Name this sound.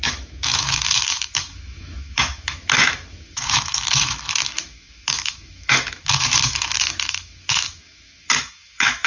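candies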